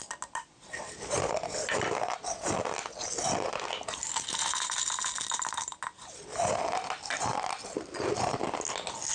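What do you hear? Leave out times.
Hard mini candies crunched and chewed close to the microphone: dense, rapid cracking and crunching, broken by a few short pauses.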